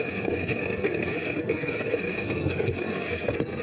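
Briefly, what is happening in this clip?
Mountain bike ridden over a muddy, bumpy trail, heard from a camera riding on the bike: a steady muffled rumble and rattle of tyres and frame, with frequent small knocks from the bumps.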